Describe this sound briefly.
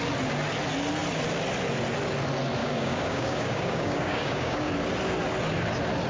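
Late model sedan race cars' engines running hard in a pack on a dirt oval, a loud steady drone with several pitches rising and falling as the cars accelerate and pass.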